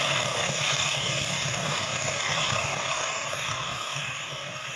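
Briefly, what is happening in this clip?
A box-nose diesel-electric locomotive approaching and passing with its engine running.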